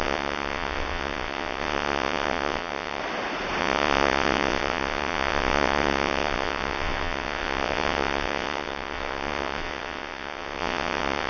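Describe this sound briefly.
Recording of ocean surf: waves washing in and drawing back.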